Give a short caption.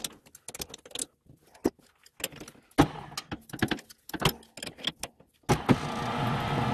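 Irregular metallic clicks and knocks as a threading die in a tailstock die holder is worked along a steel rod on a metal lathe.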